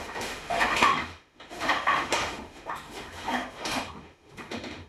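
Rummaging: a run of irregular clattering and rustling noises as objects are shifted about and searched through.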